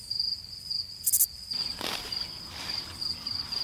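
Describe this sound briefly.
Insects chirping outdoors.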